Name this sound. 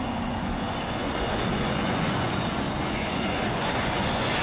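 jet engine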